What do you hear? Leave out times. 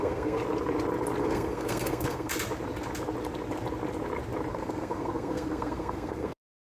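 A pot of soup boiling and bubbling steadily.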